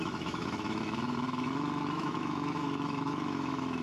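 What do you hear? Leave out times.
Yamaha outboard motor running steadily on its first run after sitting 18 years, fed water through flush muffs.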